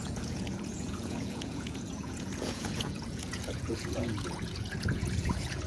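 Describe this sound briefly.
Shallow water flowing steadily through a concrete drainage ditch, trickling and lapping around debris.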